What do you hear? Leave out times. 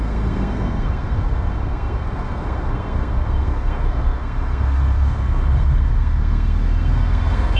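Car driving slowly through town traffic, heard from a camera mounted on its roof: a steady low rumble of road and wind noise.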